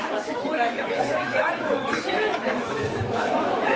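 Audience chatter: many voices talking at once in a large, echoing hall.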